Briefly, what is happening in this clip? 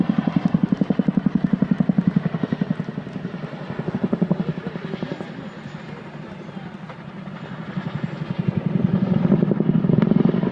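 Chinook tandem-rotor helicopter flying past in a display, its rotor blades beating in a rapid chop.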